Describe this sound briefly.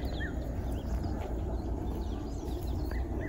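Rural outdoor ambience: many short bird chirps over a steady low rumble.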